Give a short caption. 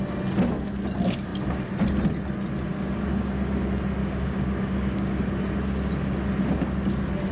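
Backhoe engine running steadily under load while its bucket rips through roots and dirt, with repeated cracking and snapping of roots and knocks of the bucket.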